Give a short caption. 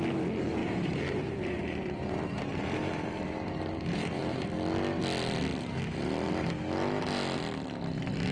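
Several vehicle engines, motorcycles among them, revving repeatedly, their pitch rising and falling, mixed with a crowd cheering and shouting as the anthem ends.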